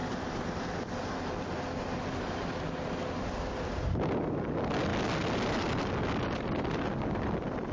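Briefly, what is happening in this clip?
Road vehicle driving at highway speed, heard from inside the cab: steady road and engine noise with a low hum.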